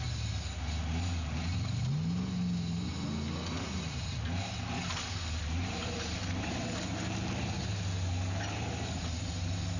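Engine of a caged off-road SUV revving up and down as it crawls through a muddy rut, the revs rising about two seconds in and dropping back a second or two later before running steadier.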